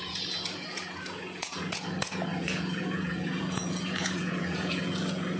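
A few sharp metallic clicks and knocks as a padlock and its keys are handled and set down on a hard surface, about one and a half to three and a half seconds in. A steady low hum runs underneath and gets louder partway through.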